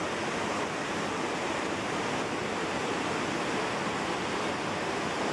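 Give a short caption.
Steady, loud rushing of sea water stirred up by a moving cruise ship, mixed with wind on the open deck.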